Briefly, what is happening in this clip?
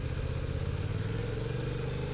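Yamaha MT-07's parallel-twin engine idling steadily while the bike stands still.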